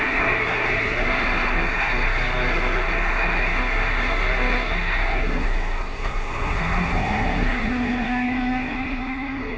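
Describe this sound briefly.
BMW superbike's inline-four engine at full racing pace with heavy wind rush. It climbs through the gears with quick upshifts.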